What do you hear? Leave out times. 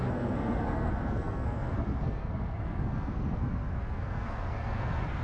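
Car driving on a city road.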